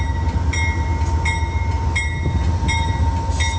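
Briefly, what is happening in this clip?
Amtrak GE Genesis diesel locomotives rolling slowly past at close range, the engines giving a steady low rumble.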